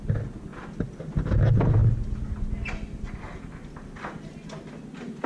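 A dorm room door being shut and locked: a cluster of heavy thumps about a second in, with scattered clicks and knocks around it.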